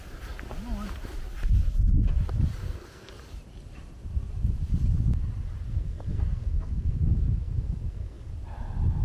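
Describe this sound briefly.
Wind buffeting the microphone in uneven gusts.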